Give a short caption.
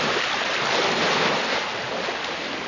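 Gulf beach surf washing in and out in slow swells, with wind rushing on the microphone.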